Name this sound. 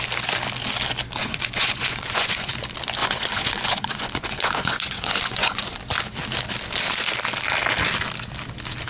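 plastic wrap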